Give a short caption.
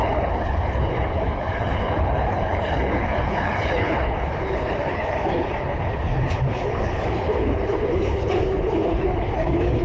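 Freight train's container wagons rolling past: a steady rumble of steel wheels on rail, with faint high squealing tones and a few scattered clicks from the wheels over the joints.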